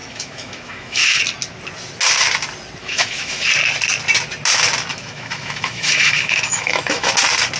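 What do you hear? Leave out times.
Dogs eating kibble and rice from a metal tray: chewing and crunching with scattered sharp clicks and knocks.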